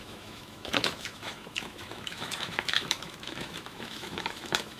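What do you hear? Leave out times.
Disposable plastic gloves crinkling and rustling as hands roll spring rolls in rice paper, with irregular small crackles and clicks.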